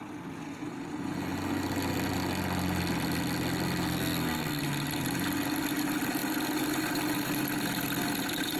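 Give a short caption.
Drill press running, its bit cutting into square metal tubing held in a jig.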